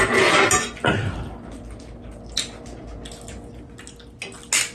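Dishes and cutlery clinking at the table: a burst of clatter in the first second, then a few single clicks and knocks.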